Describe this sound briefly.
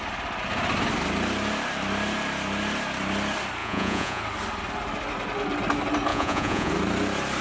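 Mini tractor's engine running with a rapid pulsing beat, revving up and falling back several times as the tractor works through deep, sticky mud.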